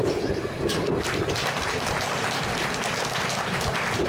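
A small crowd applauding: many hands clapping steadily, breaking out just after a man's voice stops at the start.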